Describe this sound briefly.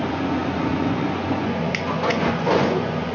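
Steady kitchen noise, like an extractor fan or cooking running, with a few short clatters.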